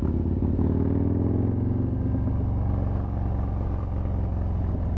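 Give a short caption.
Harley-Davidson Low Rider S V-twin engine running as the motorcycle rides along, with a fast, even pulsing.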